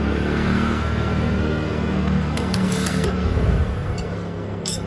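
A metal spoon clinking lightly against a tall glass of ginger tea a few times, mostly in the second half, over a steady low hum.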